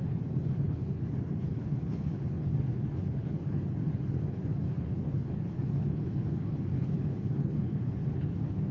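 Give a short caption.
Steady cabin noise inside a Boeing 787-9 climbing out after takeoff: its General Electric GEnx engines and the airflow past the fuselage make an even, low rumble.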